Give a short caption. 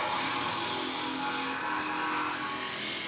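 Power saw cutting through thin, weathered steel of a mobile home frame.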